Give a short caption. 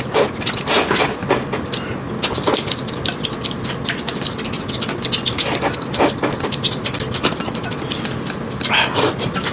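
Two people eating hot-and-sour noodle soup: irregular slurps, with chopsticks clicking against porcelain bowls. The sound is quiet, made up of many small, uneven clicks and short slurping rushes.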